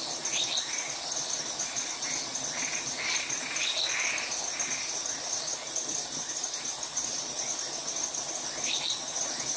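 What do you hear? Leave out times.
Night chorus of crickets trilling steadily without a break.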